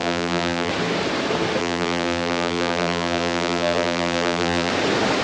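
Running water rushing steadily, as of a forest stream or cascade close by.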